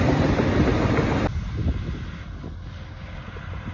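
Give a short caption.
Shantui DH17 C2 bulldozer running under load as it pushes a pile of earth and stone, growing louder as it comes close.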